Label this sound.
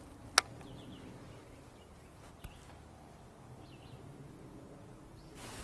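ambience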